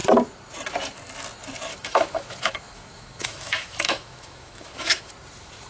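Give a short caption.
A knife blade chopping into a green bamboo pole to cut a rectangular hole.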